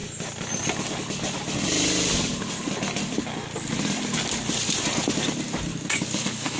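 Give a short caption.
A vehicle on the move.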